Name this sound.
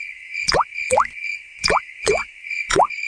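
cricket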